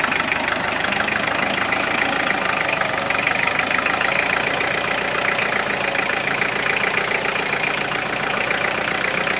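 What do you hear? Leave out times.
Husqvarna 572XP two-stroke chainsaw running steadily at high revs while bucking a dry fir log, its chain getting a bit dull.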